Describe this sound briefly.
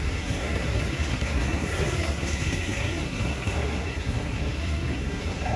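Freight train's covered hopper cars rolling past close by: a steady, loud rumble of wheels on rail.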